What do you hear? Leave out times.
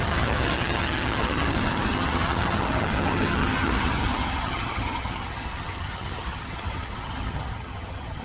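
A motor vehicle passing on a wet road.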